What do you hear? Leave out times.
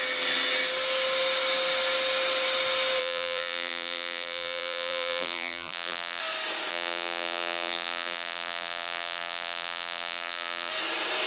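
Benchtop table saw running with a steady blade whine while cutting small pine pieces, the hiss of the cut rising and falling with each pass.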